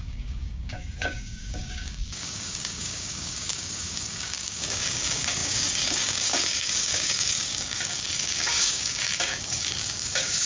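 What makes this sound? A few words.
sizzling meat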